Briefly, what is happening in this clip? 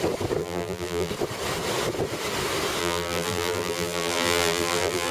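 Heavy surf on a rough sea, waves breaking continuously, with wind buffeting the microphone.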